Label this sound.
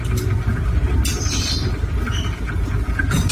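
dishes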